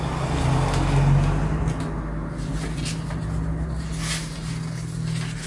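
A steady low hum under a low rumble that swells and fades over the first two seconds, with faint rustles of paper pages being leafed through around four seconds in.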